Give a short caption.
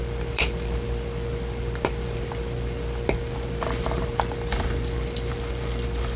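Small diagonal cutters snipping through the plastic housing and shielding of an Xbox 360 power supply's DC connector: four sharp snaps.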